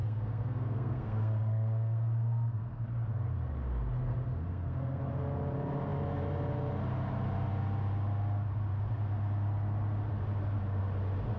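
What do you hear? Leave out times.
Race car engine heard from inside its stripped, caged cabin, held at high revs on track.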